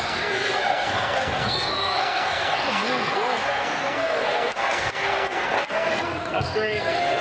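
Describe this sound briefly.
Basketball dribbling and bouncing on a hardwood gym floor during a game, with players' and onlookers' voices echoing in the large gym.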